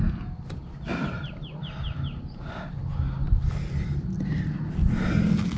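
A rock climber breathing hard with sharp, noisy exhales every second or two as he works a hand jam up a crack, over a low rumble. About one and a half seconds in comes a quick run of five short, high, falling chirps.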